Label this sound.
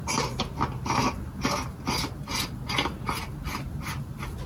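oil filter housing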